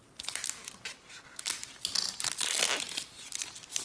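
Trading card pack wrapper being torn open and crinkled by hand: a quick run of sharp rustles and tearing that starts about half a second in and is loudest near the three-second mark.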